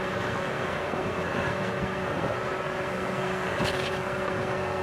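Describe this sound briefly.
Heavy mobile cranes running while holding a suspended load.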